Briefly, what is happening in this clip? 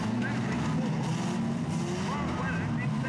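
Engines of several old saloon race cars running and revving together on a raceway circuit, a loud steady drone of many cars at once.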